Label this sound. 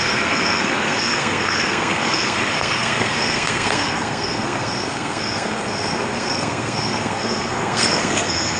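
cricket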